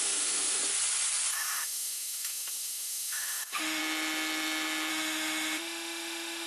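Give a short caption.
Powder coating spray gun blowing compressed air and powder.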